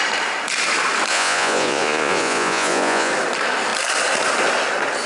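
Hockey skate blades scraping and carving on ice, a steady rasping noise that shifts abruptly every second or so as the goalie moves and drops into the butterfly.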